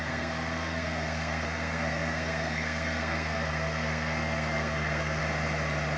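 Yanmar tractor's diesel engine running steadily under load as it pulls a rear tiller; the tractor is about a month old and the engine sounds healthy. It grows slightly louder as the tractor draws closer.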